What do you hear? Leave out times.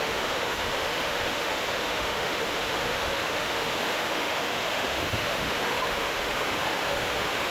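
Aya waterfall, a 14-metre fall over rock, rushing steadily.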